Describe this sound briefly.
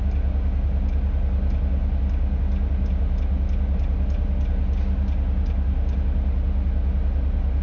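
Tadano 180G-5 crane's diesel engine running steadily while driving the hydraulics during a lift, heard from inside the operator's cab as a deep, even drone.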